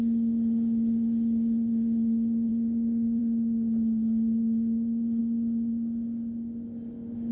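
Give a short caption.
Steady, loud low mechanical hum: a motor or engine running at a constant pitch.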